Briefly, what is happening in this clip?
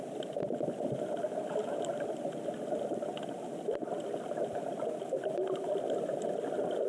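Underwater ambience picked up by a diver's camera: a steady low rumble with scattered clicks and crackles.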